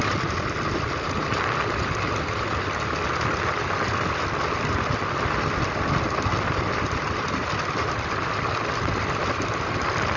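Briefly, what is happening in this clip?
Motorbike engine running steadily while riding on the open road, mixed with wind and tyre noise.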